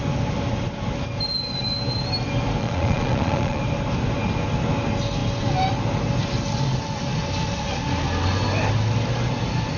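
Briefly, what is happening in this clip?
Steady background noise with a continuous low rumble and a faint steady hum, typical of street ambience with traffic.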